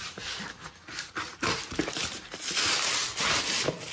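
A small cardboard box being opened by hand, its flaps giving sharp clicks and scrapes, then the crinkling rustle of a plastic bag being pulled out of it.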